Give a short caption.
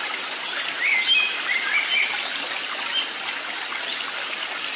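Steady rushing of running water like a stream, with short bird chirps now and then.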